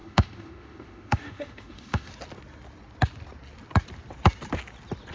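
Basketball being dribbled on an asphalt court: a string of sharp bounces at an uneven pace, some about half a second apart, others a second or more.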